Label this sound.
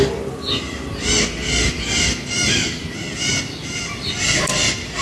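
birds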